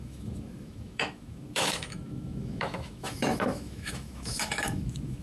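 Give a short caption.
Small metal tools and a brass workpiece being handled and set down on a stone surface plate: a string of separate sharp clinks and knocks.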